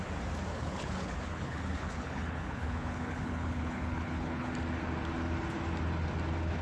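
Steady low rumble of motor vehicle engines, growing a little louder near the end, with a few faint clicks.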